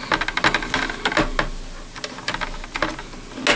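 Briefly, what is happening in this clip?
Plastic snap clips of an Acer Chromebook 15 CB3-532's screen bezel clicking loose one after another as a plastic spudger pries along the seam, with softer plastic-on-plastic scraping between the clicks.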